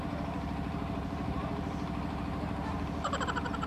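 Steady low engine hum running unchanged, like an idling motor. About three seconds in, a short burst of laughter.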